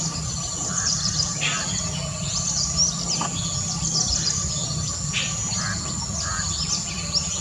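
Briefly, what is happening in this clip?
Outdoor bird and insect chorus: many short bird chirps over a steady high insect buzz.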